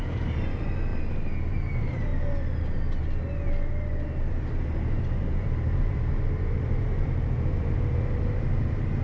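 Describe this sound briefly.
Tractor engine running under load, heard from inside the cab while driving along the road.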